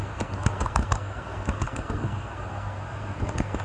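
Typing on a computer keyboard: a run of irregular key clicks over a steady low hum.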